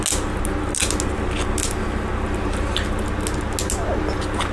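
Crab leg shell cracking and snapping as it is broken apart by hand: several sharp cracks in the first two seconds, fainter ones after, over a steady low hum.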